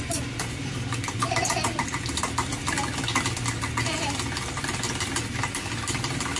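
Wooden chopsticks beating a raw egg in a stainless steel bowl: quick, irregular clicks and taps of the chopsticks against the metal, over a steady low hum.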